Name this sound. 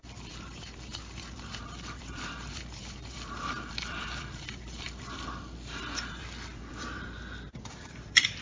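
wrench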